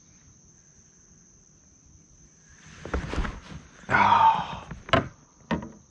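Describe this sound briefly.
Outdoor ambience at a lake.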